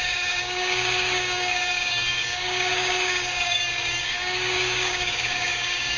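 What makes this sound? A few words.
rotary tool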